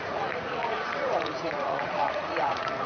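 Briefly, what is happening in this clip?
Indistinct voices talking.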